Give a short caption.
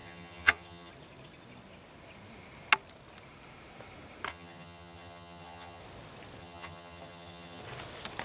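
A jungle insect trilling steadily on one high, pulsing note, with a few sharp snapping clicks like twigs breaking in the undergrowth. Four short high chirps stand out.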